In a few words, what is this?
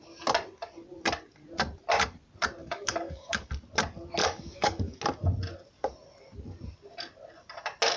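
slime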